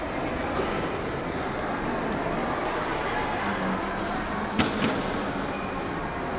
Soundscapes > Other
250803 104406 PH Reverberant church at Saint Padre Pio sanctuary
Reverberant atmosphere in a circular church at Saint Padre Pio Sanctuary (binaural, please use headset for 3D effects). So, one can hear lots of pilgrims and visitors (adults and kids) inside and outside this very reverberant church, as well as birds and cicadas in the trees around. At about #3:07, distant loudspeakers begin to broadcast some prayers, as a Holy Mass is starting in an other place of the sanctuary. Recorded in August 2025 with a Zoom H5studio and Ohrwurm 3D binaural microphones. Fade in/out and high pass filter at 60Hz -6dB/oct applied in Audacity. (If you want to use this sound as a mono audio file, you may have to delete one channel to avoid phase issues).
adults, ambience, atmosphere, binaural, birds, children, church, cicadas, circular, crowd, echo, field-recording, holy, hubbub, kids, men, open, people, Philippines, pilgrims, prayer, reverberant, round, Saint-Padre-Pio, sanctuary, Santo-tomas, soundscape, voices, walla, women